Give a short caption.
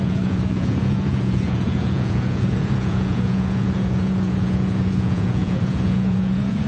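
Motorcycle engines running as a caravan of motorcycles and a car rolls past, with a steady engine hum throughout.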